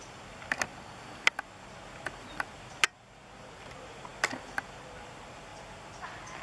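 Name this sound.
clicks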